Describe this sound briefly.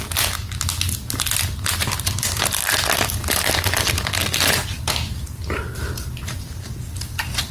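Clear plastic wrapping crinkling in gloved hands.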